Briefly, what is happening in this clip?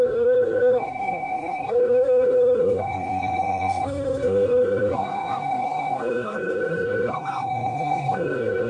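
Railway level-crossing warning alarm sounding its repeating two-tone signal.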